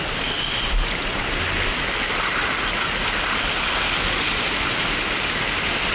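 Sea water washing and fizzing over rocks in a steady rush, with a short low thump about half a second in.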